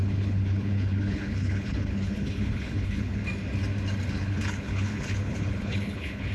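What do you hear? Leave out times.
Empty flat wagons of a freight train rolling past.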